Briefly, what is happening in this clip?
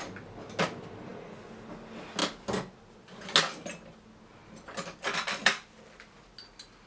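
Rummaging through metal hand tools for a drill bit and a pair of vise grips: scattered clinks, jangles and sharp knocks, some louder clatters among lighter jingling.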